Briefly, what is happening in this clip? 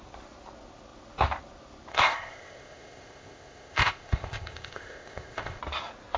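Scattered clicks and knocks from the plastic fuser unit of a Sharp AR-M700 copier being handled.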